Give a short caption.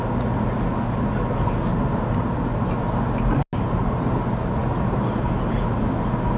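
Steady low hum and hiss of background room noise, with a faint steady tone above it.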